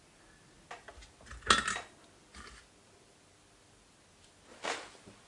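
Small metal parts clinking and tapping as they are handled and set down on a workbench: a few short sharp clicks, the loudest about one and a half seconds in and another about four and a half seconds in.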